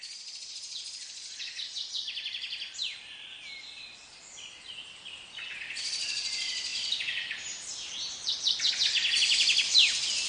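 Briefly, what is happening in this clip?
Several songbirds chirping and singing, with repeated rapid trills among the high calls.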